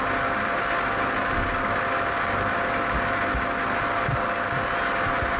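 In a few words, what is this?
room hum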